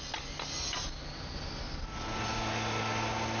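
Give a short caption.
Four sharp knocks and taps from hand tools on a tram rail during alignment work in its trough.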